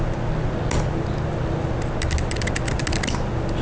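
Computer keyboard keystrokes: a single key press at the start and another about a second in, then a quick run of about a dozen keys near the end, over a low steady hum.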